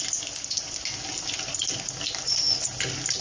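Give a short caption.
Besan-battered fish piece deep-frying in hot oil in a black wok: a steady sizzle with scattered small crackles and pops.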